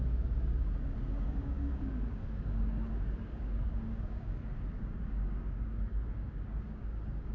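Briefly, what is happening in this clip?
Busy city-intersection traffic: car, bus and motorcycle engines running and passing.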